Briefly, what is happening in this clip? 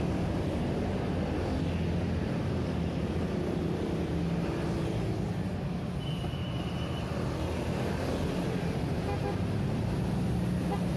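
Busy road traffic of small motorcycles, scooters and cars passing close by, engines running in a steady stream.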